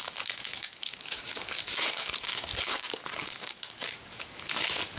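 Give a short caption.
Plastic wrapper of a 2015 Topps Heritage High Numbers baseball card pack being torn open and crinkled by hand, a run of irregular crackles and rustles.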